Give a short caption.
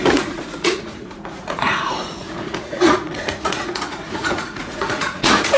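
Trading-card box packaging being handled.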